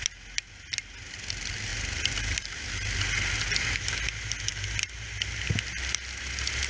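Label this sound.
kart engine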